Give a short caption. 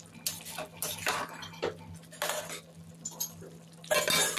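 Metal ladle scraping and knocking against a metal cooking pot in irregular strokes as rice and peas are stirred in their cooking liquid.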